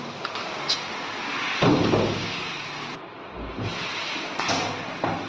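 Workshop handling noise: wooden strips and offcuts knocked and laid down on a wooden workbench. Irregular thuds and sharp clicks, the heaviest thud about one and a half seconds in.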